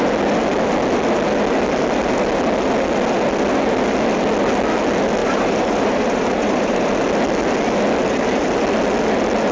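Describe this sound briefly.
Boeing 737's jet engines in reverse thrust on the landing rollout.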